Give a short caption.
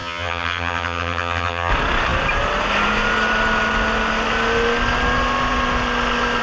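Heavy diesel earthmoving machinery working: a loud engine rumble with scattered knocks and rattles.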